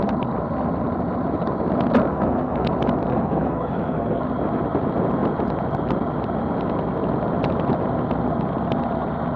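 Steady wind rush over an action camera's microphone, with road-bike tyre noise on asphalt, on a fast descent at about 35 to 39 mph. A few light ticks and knocks stand out, the clearest about two seconds in.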